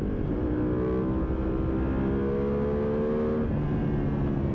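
Ducati Panigale V2's L-twin engine, fitted with an open exhaust and its catalysts removed, pulling hard under acceleration. Its note rises steadily, drops sharply at an upshift about three and a half seconds in, then pulls on.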